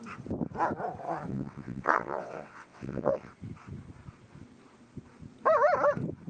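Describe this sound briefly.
Dogs play-fighting and vocalising.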